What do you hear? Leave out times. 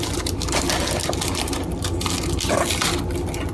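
Packaging being handled and unwrapped by hand: a dense run of small crinkles and crackles.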